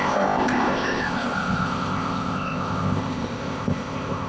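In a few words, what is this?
RC airplane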